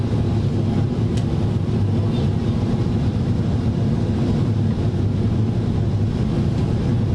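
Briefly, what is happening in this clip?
Steady roar inside the cabin of a Boeing 767-400ER on descent: engine and airflow noise with a deep rumble, from its General Electric CF6 turbofans and the air over the fuselage and the extended flaps.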